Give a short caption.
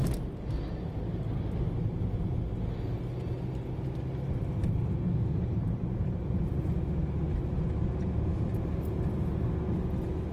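Car driving, a steady low engine and road rumble.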